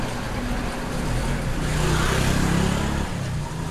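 Street traffic: engines running, with a motor vehicle passing close by about two seconds in, swelling and then fading.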